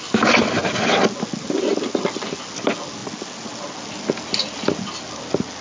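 A parrot playing with its hanging wooden toys. A brief burst of rattling and scraping comes about half a second in, then scattered sharp taps and clicks of wooden pieces.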